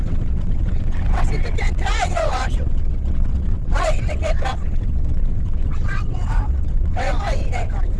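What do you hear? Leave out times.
Loud, steady in-cabin rumble of a moving car's engine and road noise.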